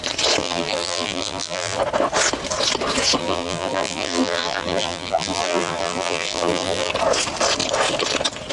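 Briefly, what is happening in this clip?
Close-miked eating sounds of a person chewing a rice-stuffed chicken wing, with wet lip-smacking and finger-sucking. There are continual small sticky clicks throughout.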